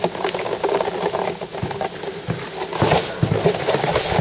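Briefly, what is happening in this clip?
T-bar finish applicator pad sliding over a wet coat of floor finish on hardwood, a steady wet swish broken by frequent small clicks and knocks from the pole and pad.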